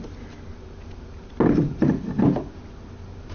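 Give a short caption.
Scattered light knocks and taps of a soldering iron and small tools being handled and set down on a wooden workbench.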